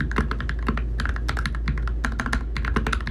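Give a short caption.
Steady, fast typing on an NK65 Entry Edition mechanical keyboard with Creampaca switches and Akko Neon double-shot keycaps: a continuous stream of key clacks.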